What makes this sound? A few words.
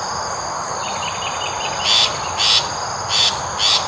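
shrike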